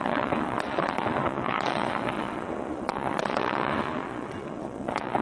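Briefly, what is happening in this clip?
Many fireworks and firecrackers going off across the neighbourhood.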